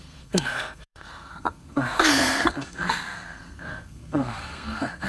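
Breathy gasps and sighs from a couple kissing and embracing: several short ones, and a longer voiced one about two seconds in that dips and rises in pitch. The sound drops out completely for an instant about a second in.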